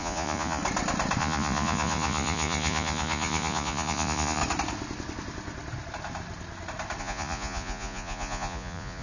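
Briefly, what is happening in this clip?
The single-cylinder diesel engine of a self-propelled mobile bandsaw mill runs with a rapid, even chugging as the machine is driven on a test run.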